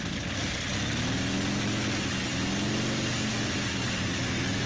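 Motorcycle engines running loud; the revs rise about a second in and are then held high and steady.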